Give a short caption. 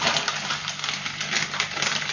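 Small plastic bag crinkling as it is opened and handled.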